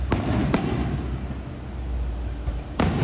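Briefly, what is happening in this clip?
Aerial fireworks shells bursting overhead: about seven sharp bangs at irregular intervals, each trailing off in an echoing rumble.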